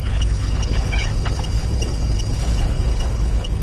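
Car cabin noise of a car driving steadily at about 35 km/h on a dirt track while towing a paraglider on a winch line: a steady low rumble of engine and tyres. A faint high tick repeats about two and a half times a second.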